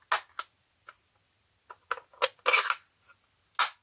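Plastic stamp ink pad cases handled on a crafting table: a few short clicks and clacks as the pads are picked up and set down, the sharpest about a third of a second in and another near the end.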